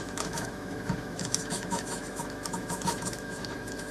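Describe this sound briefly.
Fingers rolling and pressing puff pastry around a sausage on a board: faint scratching and light taps.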